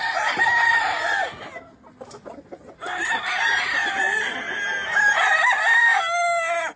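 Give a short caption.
Gamefowl roosters crowing, one long crow after another, some overlapping, with short breaks.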